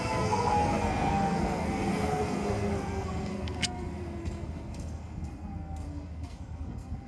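Siemens C651 MRT train running along the track and away, its traction motors whining in tones that fall slowly in pitch over a wheel-and-rail rumble, fading steadily. A sharp click about three and a half seconds in, then faint ticks about twice a second.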